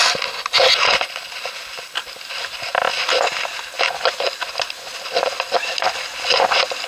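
Handling noise from a small camera being fitted into place, with louder rubbing and knocks about half a second in. This is followed by irregular light crackles and clicks as the camera moves along a dirt track.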